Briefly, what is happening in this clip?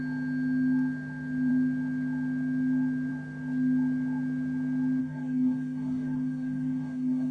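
A 256 Hz (C) tuning fork rings over the open end of a resonance tube. Its tone swells and fades several times as the tube length is changed through resonance.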